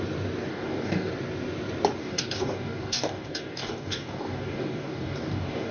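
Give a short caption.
Scattered clinks and knocks of metal kitchenware as a pressure cooker is opened and a steel spatula is handled, over a steady background hum.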